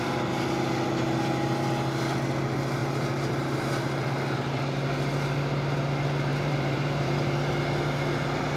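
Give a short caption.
Laverda 1740 AL combine harvester's engine and threshing machinery running steadily under load while harvesting alfalfa for seed, a constant even hum.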